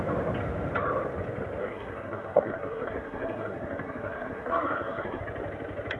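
2022 Honda Titan 160 motorcycle's single-cylinder engine running as the bike rolls slowly along the curb, the engine and wind noise fading as it slows down.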